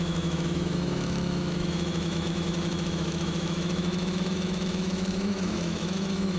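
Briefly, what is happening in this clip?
Quadcopter's brushless electric motors and propellers whirring steadily in flight, as heard from the camera on board.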